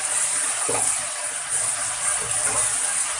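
Chopped capsicum, onion and garlic sizzling steadily in hot oil in a kadai, a bright even hiss with a few faint ticks.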